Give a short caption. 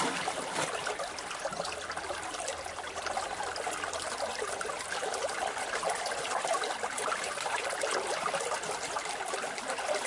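Shallow rocky stream trickling steadily, with water stirred by someone wading in it.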